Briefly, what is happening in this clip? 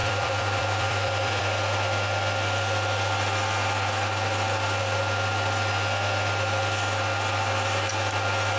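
Schaublin 102 lathe running steadily, spinning a wheel cutter that cuts teeth in a brass clock wheel: an even motor hum with a steady higher whine and a couple of faint ticks.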